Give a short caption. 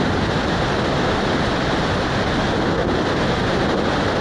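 Thunderstorm ambience: a steady, loud rush of wind and rain.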